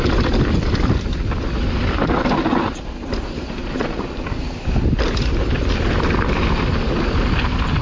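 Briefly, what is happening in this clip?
Mountain bike descending a rough, rocky downhill track: tyres clattering over rocks and the bike rattling, with wind buffeting the microphone.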